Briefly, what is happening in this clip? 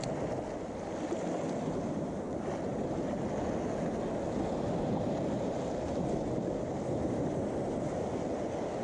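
Steady rushing of wind on the microphone mixed with sea washing against the harbour rocks, loud and even throughout.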